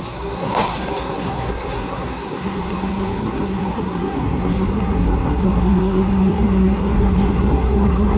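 Train approaching a station: a low rumble grows steadily louder over a steady hum, with a sharp click about a second in.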